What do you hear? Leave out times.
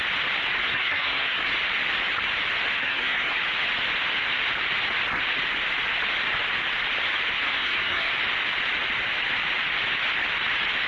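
Steady hiss of static on the Mercury Friendship 7 capsule's 1962 voice recording, even and unbroken, thin and cut off in the highs.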